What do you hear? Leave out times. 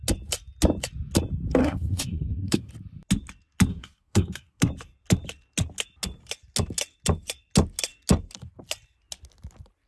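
Spring-loaded needle meat tenderizer pressed again and again into a raw sheep carcass on a wooden board.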